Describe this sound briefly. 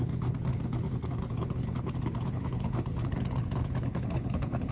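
Engine of a custom Toyota FJ-style Land Cruiser pickup running at low speed, a loud, steady, deep hum.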